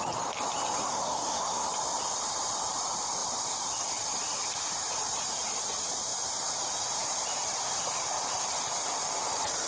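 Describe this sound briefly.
Outdoor ambience of insects chirping steadily.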